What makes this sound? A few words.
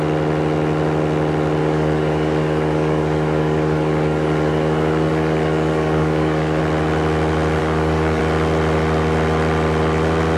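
aircraft engine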